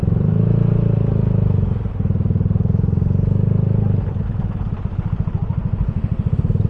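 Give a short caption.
Motorcycle ride: wind buffets the microphone in a heavy, fluttering rumble over the motorcycle's running engine, with the rumble easing briefly a couple of times and swelling again.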